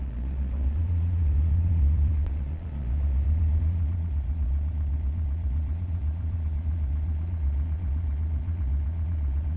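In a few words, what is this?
engine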